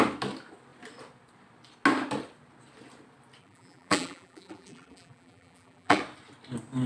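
Plastic water bottles flipped into the air and landing on a tabletop: four sharp knocks about two seconds apart, each dying away quickly.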